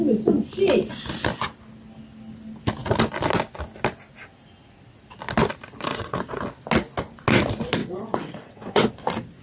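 A plastic DVD case being handled: crinkling with a run of sharp clicks and snaps, the loudest snaps coming three times in the second half.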